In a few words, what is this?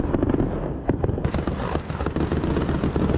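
firecrackers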